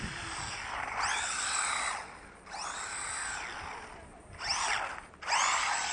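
Wltoys A959 RC buggy's electric motor whining in four bursts of throttle, its pitch rising as it speeds up and falling as it lets off. The loudest bursts come about five seconds in, as the buggy passes close to the ground-level camera.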